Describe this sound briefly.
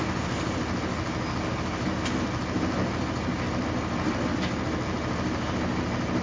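Cummins ISC inline-six diesel engine of a 1999 NovaBus RTS transit bus, heard from inside the bus, running at a steady speed with a low, even drone and no change in pitch. A few faint clicks sound over it.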